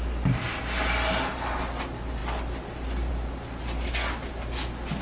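Wooden boards and the plywood hive base handled on a work table: a sharp knock of wood set down about half a second in, then a second or so of scraping, and a few lighter knocks and rustles later, over a steady low hum.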